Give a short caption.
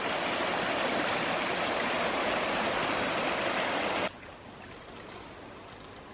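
Shallow mountain creek running over stones.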